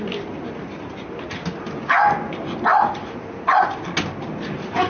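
A small terrier barking sharply four times at a wheelie bin, about one bark a second starting two seconds in, the last one weaker: a drug-detection dog alerting to the bin where drugs are hidden.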